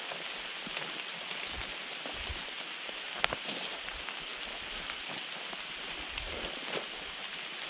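Light rain falling on the forest leaves: an even hiss with scattered sharper drop clicks and a few low thuds.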